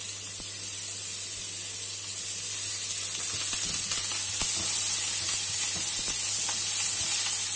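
Diced sausage and garlic sizzling steadily in hot oil in a nonstick frying pan, with a spatula stirring and scraping the pieces now and then. The sizzle grows a little louder partway through.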